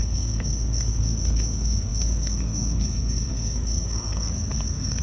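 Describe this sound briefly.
Field insects trilling without a break, a high, fast-pulsing chirr that holds steady throughout, with a few light clicks of a spoon against a metal bowl.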